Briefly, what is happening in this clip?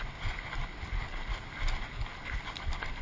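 Wind buffeting a body-worn camera's microphone in irregular low rumbles, with faint crunching footsteps on a loose gravel trail.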